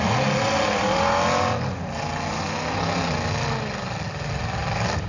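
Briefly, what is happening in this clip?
Demolition derby limousines' engines revving hard and dropping back again and again as the cars spin their wheels and push through the mud, several engines overlapping.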